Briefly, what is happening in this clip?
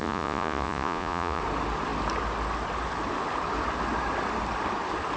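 Steady rushing of a shallow, rocky river, with a few faint clicks.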